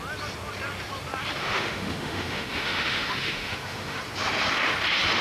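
Skis hissing and scraping over snow: a rushing hiss that comes in surges and is loudest in the last second and a half, with faint voices in the distance.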